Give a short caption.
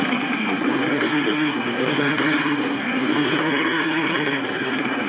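Quadcopter's 2300kv brushless motors and propellers whining, heard from on board the drone, the pitch rising and falling as the throttle changes.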